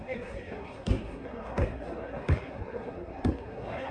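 A heavy, curved fish-cutting knife chopping through fish onto a wooden cutting board, four sharp thuds about three-quarters of a second apart. Voices chatter in the background.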